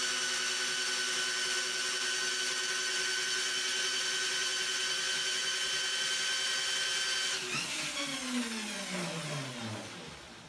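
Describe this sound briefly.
Power drill spinning a large three-phase motor used as an alternator, with a big pulley wheel on its shaft, for a speed reading.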